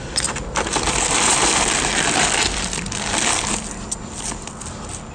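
Small plastic zip bags and packaging of craft beads crinkling as they are handled. The rustling starts about half a second in and is loudest for the next couple of seconds, then thins to a few light crackles.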